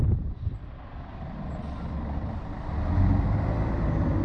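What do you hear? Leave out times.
City bus driving past and pulling away.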